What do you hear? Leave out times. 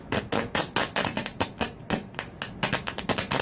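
Sharp snapping and crackling of electrical arcing where a 32-volt power-supply probe touches an iPhone 6 motherboard, in scattered single snaps and short clusters.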